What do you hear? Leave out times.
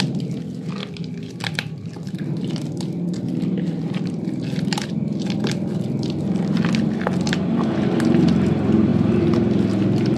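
Soaked, crumbled Lervia milk bar soap squeezed and kneaded by hand into thick lather: wet squishing and crunching with many sharp little crackles.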